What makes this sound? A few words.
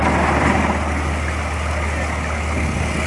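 ship engine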